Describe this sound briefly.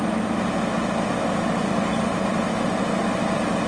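Scania R580's V8 diesel running as the heavily loaded truck comes downhill, a steady drone that grows slowly louder as it draws nearer.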